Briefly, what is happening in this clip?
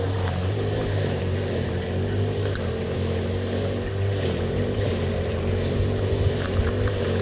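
A motor droning steadily, its pitch wavering slightly, with a few faint clicks.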